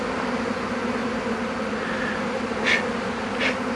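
Honeybees buzzing around an opened hive, a steady hum, agitated by the hive being worked. Two faint clicks about three seconds in.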